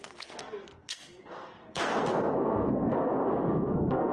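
A few sharp clicks as a magazine is seated in a semi-automatic pistol. From about two seconds in comes a string of pistol shots whose echoes run together into a continuous loud wash.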